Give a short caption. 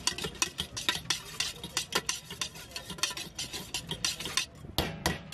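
Stainless steel spoon stirring a dry puffed-rice snack mix in a steel bowl, the spoon clinking and scraping against the bowl in quick, irregular strokes.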